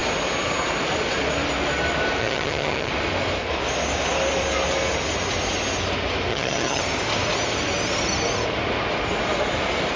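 Steady exhibition-hall din: a dense wash of crowd chatter mixed with model machinery noise, with no single sound standing out.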